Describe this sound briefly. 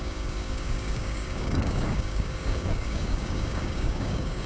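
A 1939 James Autocycle's 98cc Villiers Junior two-stroke engine running steadily under way, with wind rumbling on the helmet-mounted microphone.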